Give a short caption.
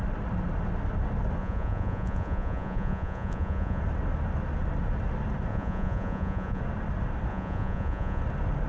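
Steady road and engine noise heard inside the cabin of a moving car, low and even throughout.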